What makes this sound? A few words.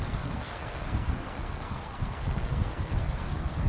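insects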